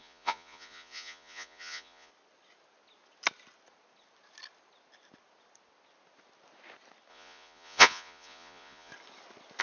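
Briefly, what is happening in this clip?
Hatchet splitting small firewood logs on a chopping block: about a dozen sharp cracks of the blade biting and splitting wood, at irregular intervals.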